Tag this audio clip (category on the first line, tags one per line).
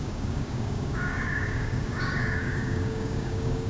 Soundscapes > Nature
weather-data
sound-installation
data-to-sound
field-recording
artistic-intervention
raspberry-pi
soundscape
modified-soundscape
alice-holt-forest
Dendrophone
natural-soundscape
phenological-recording
nature